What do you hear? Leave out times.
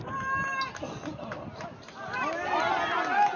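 Several voices shouting and calling out over one another on a soccer field's sideline.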